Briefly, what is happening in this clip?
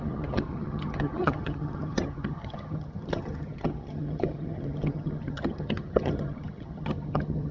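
Small waves lapping and slapping against a bass boat's hull, with a low wind rumble on the microphone and frequent small sharp knocks and clicks.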